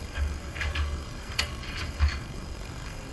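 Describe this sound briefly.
Irregular metallic clicks and light knocks from a socket wrench and tools working the hub's mounting bolts.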